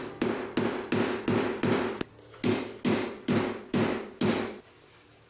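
Hammer striking a piece of brass from a .50 BMG shell casing against a steel block, shaping the sides of a belt buckle: about a dozen sharp blows at roughly two to three a second, each with a brief ring, stopping about four and a half seconds in.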